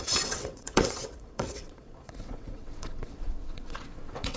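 A knife scraping sliced sausage off a plastic cutting board into a steel Instant Pot insert, in short scrapes, with a sharp knock about a second in and a clink near the end.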